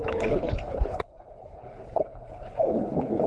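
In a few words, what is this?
underwater bubbles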